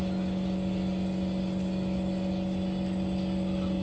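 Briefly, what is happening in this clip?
SMRT Kawasaki C151 train on the move, heard from on board: a steady hum in several tones over a rumbling running noise.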